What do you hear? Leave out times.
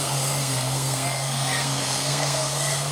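Diesel pulling tractor engine running hard under load as it drags the weight sled.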